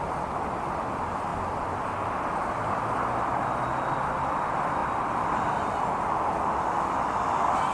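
Steady rushing of wind, with the faint buzz of the Revell Control Spot 2.0 mini quadcopter's propellers rising in pitch near the end as it flies in close.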